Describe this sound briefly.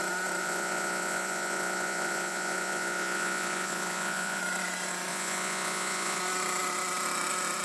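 Small nitro engine of an HPI Trophy Truggy 4.6 RC truck idling steadily during its break-in (running-in), with only small shifts in pitch.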